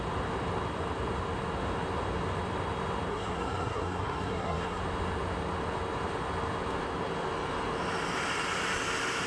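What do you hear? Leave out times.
EF64 electric locomotive standing with its auxiliary machinery humming steadily.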